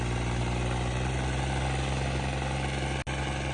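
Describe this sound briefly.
Diesel tractor engines running hard under heavy load as two tractors pull against each other in a tug-of-war.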